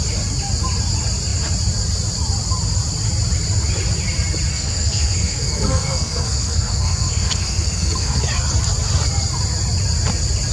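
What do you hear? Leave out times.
Steady high-pitched drone of insects in forest.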